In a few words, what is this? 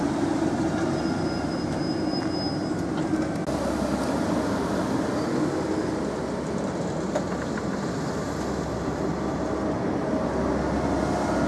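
passenger train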